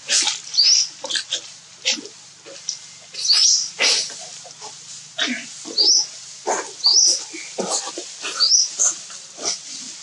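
Macaques giving a string of short, sharp squeaks, many ending in a quick rising chirp, about a dozen in uneven clusters.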